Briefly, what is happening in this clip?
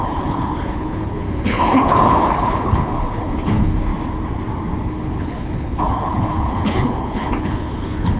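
Racquetball rally in an enclosed court.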